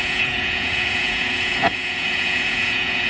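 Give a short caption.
DC TIG welding arc from a torch run on a MIG welder's DC TIG setting: a steady hum.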